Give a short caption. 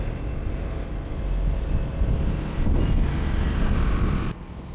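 Hi-rail truck running along the rails close by.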